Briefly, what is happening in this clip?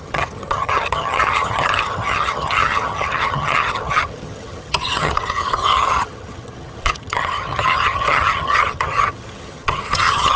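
Metal spoon stirring a thick creamy sauce in a ceramic bowl: wet, squelching scraping in three spells, with a few sharp clinks of the spoon against the bowl.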